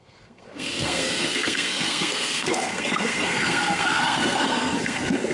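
Kitchen sink sprayer switched on about a second in, water running steadily into a stainless steel sink and over a removed sink P-trap, with a few light clicks.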